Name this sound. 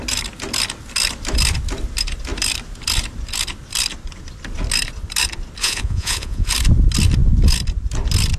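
ratchet spanner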